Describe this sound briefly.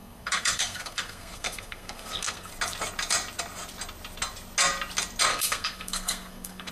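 Heat gun blowing steadily, softening an old decal on the bike frame so it can be peeled.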